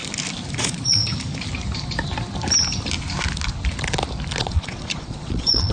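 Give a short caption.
Cats eating: one laps milk from a bowl while another chews food, heard as many quick, irregular little clicks and ticks.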